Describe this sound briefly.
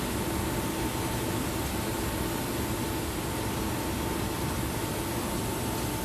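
Liquid-paint spray gun hissing steadily as it sprays paint onto metal parts, over a steady hum with two held tones.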